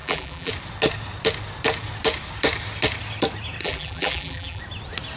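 Hammer tapping a fence staple into a wooden fence post, setting it: about a dozen even strikes, roughly two and a half a second, stopping about two-thirds of the way through.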